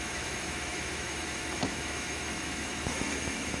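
Steady hiss with a faint hum, the noise floor of a 1990s camcorder tape recording, broken by one sharp click a little under two seconds in and a fainter one near three seconds.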